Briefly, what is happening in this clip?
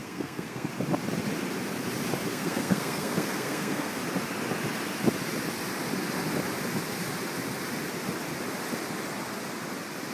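Ocean surf breaking against and washing over the rocks of a stone jetty, a continuous rushing wash, with wind buffeting the microphone and a few brief pops.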